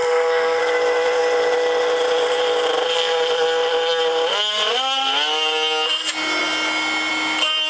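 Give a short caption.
Makita XMT04 18V brushless cordless oscillating multi-tool running and cutting into a board, a loud steady buzz.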